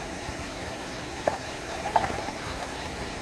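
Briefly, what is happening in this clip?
Stream water running and gurgling, with a few short, sharp splashes or knocks scattered through it.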